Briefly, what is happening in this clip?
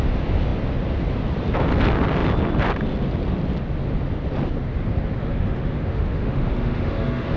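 Wind rushing over the microphone of a moving bicycle together with a steady low rumble of motor traffic on the bridge roadway alongside, with a few brief louder rushes.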